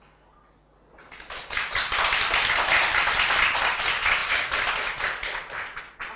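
Audience applauding: clapping begins about a second in, swells quickly to a steady loud patter of many hands, and tails off near the end.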